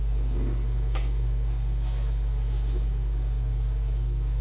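Steady low hum with a few faint scattered ticks.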